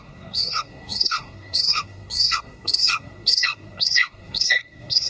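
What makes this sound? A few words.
golden eagle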